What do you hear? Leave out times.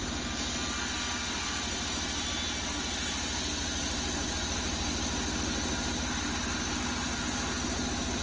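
Large sawmill band saw running steadily while a board of waru wood is ripped against its fence, a constant loud machine drone with a low pulsing underneath.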